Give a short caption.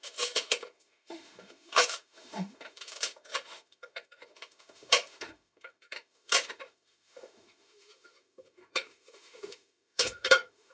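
Steel trowel scraping and tapping on ceramic tiles and mortar as tiles are laid: irregular clinks and scrapes in quick bouts, with short pauses between.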